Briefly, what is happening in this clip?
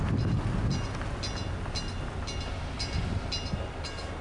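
Chicago and North Western F7A diesel locomotive's multi-chime air horn sounding the grade-crossing pattern: long, long, short, long.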